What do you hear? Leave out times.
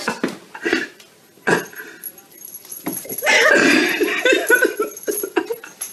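People laughing.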